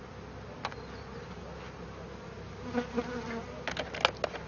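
Honeybees buzzing steadily around a hive, with one bee passing close and louder about three seconds in. A few sharp clicks come near the end.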